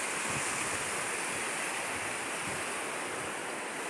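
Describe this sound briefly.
Rain-swollen river rushing over rocks: a steady hiss of running water.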